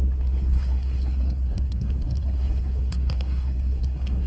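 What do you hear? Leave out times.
Steady low rumble of a fishing boat's engine, with wind buffeting the microphone.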